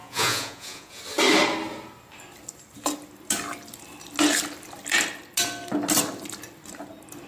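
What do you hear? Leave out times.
A perforated metal ladle scrapes and clinks against the side of a metal pan as the watery vegetable gravy is stirred.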